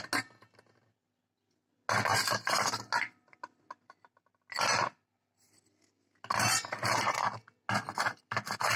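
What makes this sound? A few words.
clay pots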